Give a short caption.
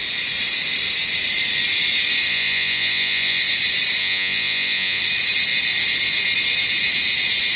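Dense, steady chorus of night crickets, a high-pitched continuous trill.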